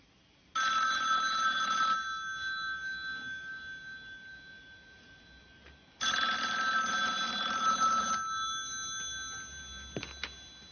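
Telephone bell ringing twice, each ring lasting a second or two and dying away after it. A few sharp clicks follow near the end.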